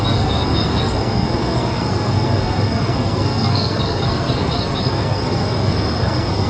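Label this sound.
chickadee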